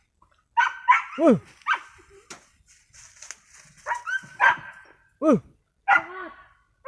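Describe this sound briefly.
Tracking dogs barking on a civet hunt.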